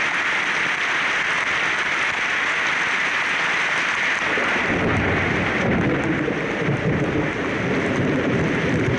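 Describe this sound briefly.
Torrential rain falling in a thunderstorm, a dense, steady hiss.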